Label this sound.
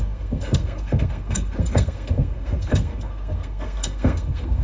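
ratchet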